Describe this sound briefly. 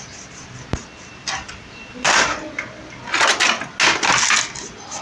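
Black metal baking trays clattering and knocking as they are set down and stacked, with sharp clicks as pastry pieces are laid on them, in irregular clusters.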